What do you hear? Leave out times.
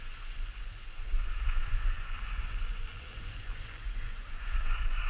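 Skis hissing and scraping over packed snow, swelling and fading several times, over a steady low wind rumble on the camera microphone.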